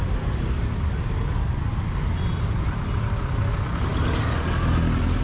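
Busy road traffic: the engines of buses, jeepneys and cars running in a steady low rumble, with one engine's note rising near the end.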